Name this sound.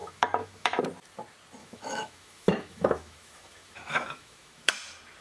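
gear puller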